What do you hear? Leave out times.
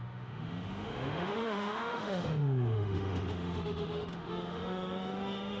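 Modified BMW performance cars accelerating hard past the roadside one after another, their engines revving up and dropping back through gear changes.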